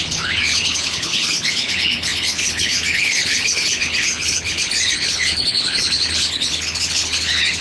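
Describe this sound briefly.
Many caged small birds, budgerigars among them, chirping and chattering over one another in a dense, unbroken chorus.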